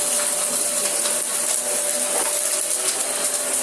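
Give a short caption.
ILIFE cordless stick vacuum running on carpet at max, its only power setting: a steady motor whine over a hiss of rushing air.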